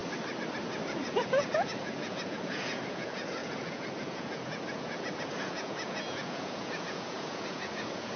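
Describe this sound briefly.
Laughing gulls mating.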